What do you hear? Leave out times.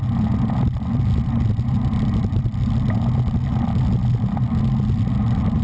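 Wind buffeting a GoPro's microphone as it travels at racing speed on a bicycle: a loud, steady, deep rumble that does not let up.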